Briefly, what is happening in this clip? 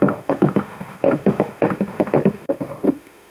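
Horse hoofbeats clopping on a hard surface.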